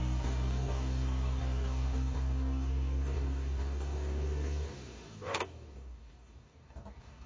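Heavy diesel engine running loud at high revs, then dropping sharply to a low, quieter run about five seconds in, with a brief sharp sound just after the drop.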